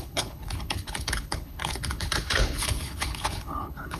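Card and paper swatches of a sample book being leafed through by hand: a run of faint, quick paper clicks and flaps, the loudest about two and a half seconds in.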